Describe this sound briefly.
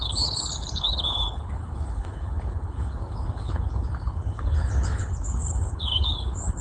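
Small birds chirping and singing in short, scattered phrases over a steady low rumble.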